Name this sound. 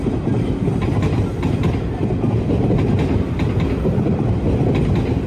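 train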